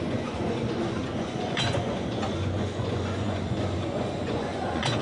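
Leg curl machine clanking twice, about three seconds apart, each a quick metallic double click as a rep ends, over faint gym background noise and distant voices.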